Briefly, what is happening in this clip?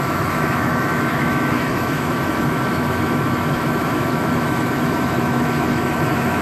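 Endress diesel forced-air heater running steadily, lit and burning: the blower fan's even rush with a steady whine over it.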